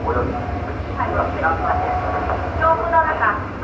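Voices singing, with held notes, over a steady low hum.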